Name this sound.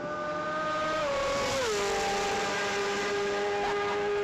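motorcycle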